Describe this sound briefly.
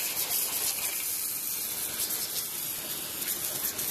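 High-pressure water jet from a pressure washer spraying steadily, a continuous hiss.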